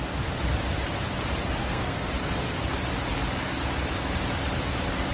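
Heavy rain falling steadily on a river and around the microphone, an even hiss with a low rumble underneath and scattered drops ticking close by.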